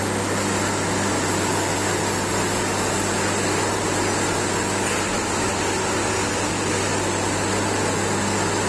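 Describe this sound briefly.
Diesel engine of a Plasser Dynamic Tamping Express 09-3X track tamping machine running steadily as the machine creeps along the track: a constant low hum under an even mechanical hiss.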